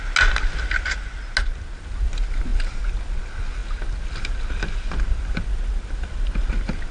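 Kayaks bobbing in fast floodwater: water sloshing and rumbling against plastic hulls, with two sharp knocks about half a second and nearly one and a half seconds in, then lighter knocks and bumps.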